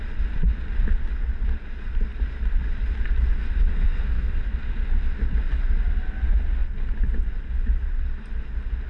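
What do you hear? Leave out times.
Mountain bike riding fast down dirt singletrack: wind buffeting the camera microphone over the rumble and rattle of the bike on the trail.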